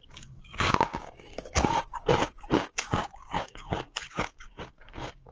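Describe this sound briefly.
Crunchy bites and chewing of white carbonated ice, each bite a sharp crackling crunch.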